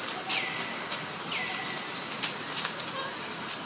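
A steady, high-pitched insect drone. Two short calls drop in pitch and then hold level, about half a second and one and a half seconds in, with a few light clicks.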